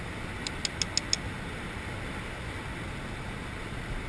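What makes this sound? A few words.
clicks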